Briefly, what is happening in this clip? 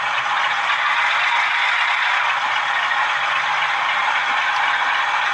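Several OO gauge model diesel locomotives (a Class 37, three Class 50s and a Class 66) ticking over together, their DCC sound decoders playing idling diesel engine sounds through small onboard speakers as a steady, thin drone.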